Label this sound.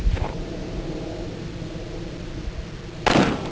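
gunshot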